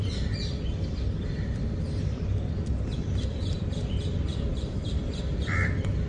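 A crow cawing four times in quick succession near the end, over a steady low hum. Faint small-bird chirps come earlier.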